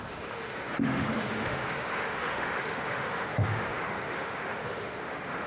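Audience applauding, with two dull thumps, one about a second in and a louder-than-the-clapping one a little past halfway, the first being the loudest.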